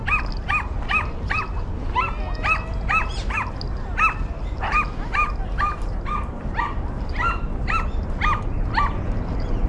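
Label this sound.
dog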